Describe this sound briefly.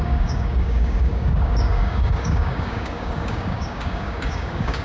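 Electric-hauled container freight train running past on the far track: a steady low rumble of the wagons.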